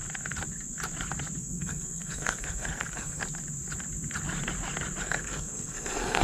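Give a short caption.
Steady high-pitched insect drone.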